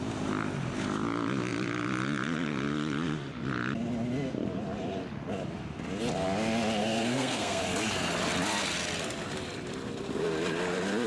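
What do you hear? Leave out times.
Dirt bike engines revving up and down as riders go by on the track, one after another. The pitch climbs and drops over and over.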